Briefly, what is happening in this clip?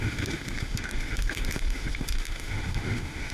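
Movement over snow: a continuous low rumble with scattered crackles and clicks, with wind noise on the microphone.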